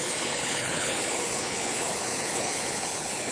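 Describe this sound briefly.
Oxy-acetylene brazing torch flame hissing steadily while brazing copper refrigerant line joints.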